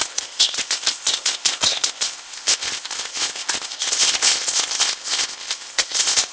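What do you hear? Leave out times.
Sticks jabbing and scraping through dry leaves, brush and dirt.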